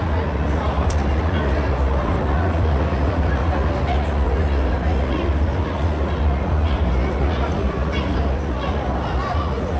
Radio Rijeka, Rijeka, balcony
City sounds @ summer time. recorded from balcony of Radio Rijeka (5m above street level).
8 July, 22:40